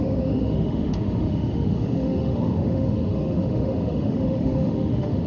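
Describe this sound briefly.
Jet airliner cabin noise on the approach to land: a steady roar of engines and rushing air, with a faint steady hum running through it.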